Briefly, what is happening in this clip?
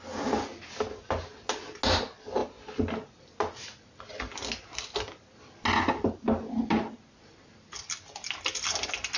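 A 43-piece screwdriver set being unpacked from its clear plastic case: irregular clicks and snaps of the plastic case and tray, with light metallic clatter of bits, sockets and the T-handle driver being lifted out and set down. A few sharper snaps stand out among the handling noise.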